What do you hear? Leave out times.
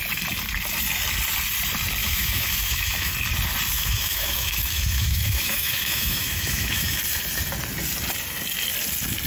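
Trout frying in a pan, a steady sizzling hiss, with low rumbling on the microphone underneath.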